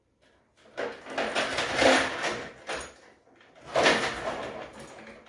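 Steel trap chain and swivel rattling and clinking as they are handled and joined, in two bursts: about half a second in and again about three and a half seconds in.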